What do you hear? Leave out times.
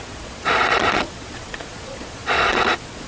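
Pioneer car radio scanning down the medium-wave (AM) band.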